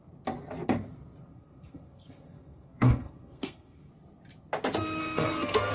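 A few clicks and knocks at the machine, the loudest a little after two and a half seconds in. About four and a half seconds in, a multifunction office photocopier starts a copy run, its motors running with a steady hum and several steady whirring tones.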